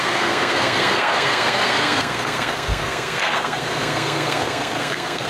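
Handfuls of freshly made yellow egg noodles being lifted, tossed and dropped on a metal table: a steady rustling hiss with a few soft drops.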